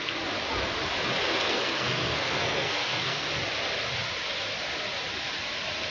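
Steady, even hiss with no distinct events, swelling slightly about one and a half seconds in.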